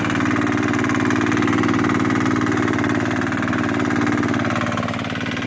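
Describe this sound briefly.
Fishing boat's engine running steadily while under way, with wind and the rustle of cloth rubbing on the microphone over it.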